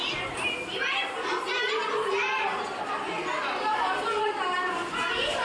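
A roomful of children chattering and calling out all at once, many high voices overlapping without a break.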